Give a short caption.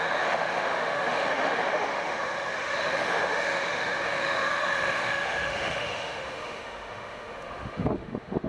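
An NJ Transit passenger train of Comet V cars passing close at speed: a steady loud roar of wheels on rail with a high ringing whine.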